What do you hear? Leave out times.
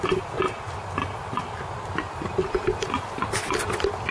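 Wild boar grunting low, with many short sharp clicks scattered throughout.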